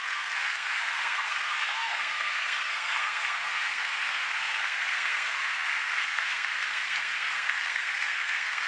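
Large audience applauding steadily, a dense even clapping that starts right away and holds without letting up.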